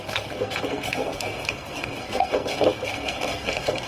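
Silicone spatula stirring and scraping soft-setting scrambled eggs around a stainless steel saucepan: a run of irregular soft scrapes and light clicks against the pan.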